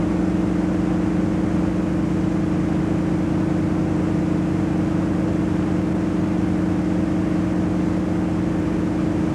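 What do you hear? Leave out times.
A loud, steady low hum with two pitches, holding unchanged in level and pitch throughout.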